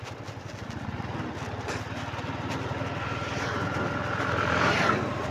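Motorcycle engine running while the bike is ridden along a road, getting gradually louder.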